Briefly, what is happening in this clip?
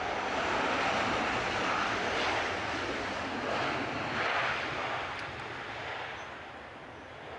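Jet engines of a twin-engine Airbus airliner running at takeoff power on the takeoff roll.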